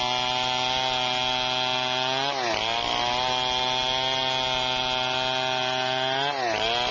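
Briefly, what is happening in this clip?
Stihl two-stroke chainsaw running at full throttle while ripping lengthwise through a mahogany log.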